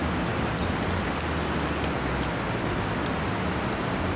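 Steady, even hiss of outdoor ambience, with a few faint sharp ticks about a second in.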